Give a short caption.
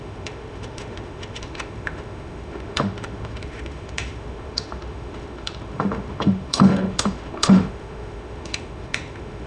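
Small metallic clicks and scrapes as a screwdriver tip pushes a circlip down into its groove in the bore of a 2014 Suzuki GSX-R750 rear brake master cylinder. The clicks are irregular and scattered.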